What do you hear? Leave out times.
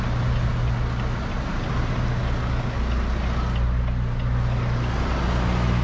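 Semi truck's diesel engine running at low speed, a steady low drone heard from inside the cab.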